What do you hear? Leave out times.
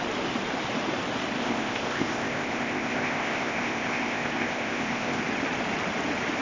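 Fast, shallow mountain river rushing steadily over rocks and boulders.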